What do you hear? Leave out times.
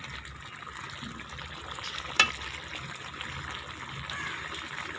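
Diced potatoes boiling down in a metal pot: a steady bubbling hiss as the last water cooks off.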